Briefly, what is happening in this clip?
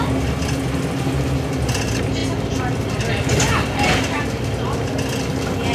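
Inside a city bus under way: the drivetrain's low rumble with a steady hum, swelling as the bus pulls away and again later, and a few brief rattles of the cabin fittings.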